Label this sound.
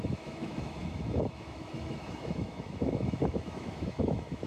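freight train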